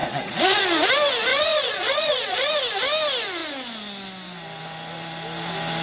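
Small glow-fuel nitro engine of a 1:8 scale RC off-road buggy, revved up and down in about six quick blips, then dropping back to a steady idle about three and a half seconds in.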